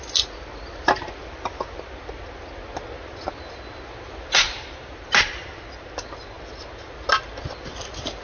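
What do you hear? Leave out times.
Hatchet splitting kindling on a log chopping block.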